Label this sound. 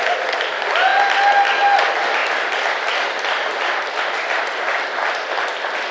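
applause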